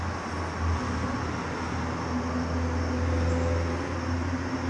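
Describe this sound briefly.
Steady low rumble of outdoor background noise.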